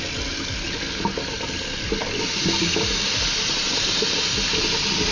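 Tap water running into a hand-wash basin through a K&N cotton-gauze air filter, flushed from the clean side to wash out the dirt loosened by the cleaner. The flow gets louder about two seconds in, with a few small knocks and splashes.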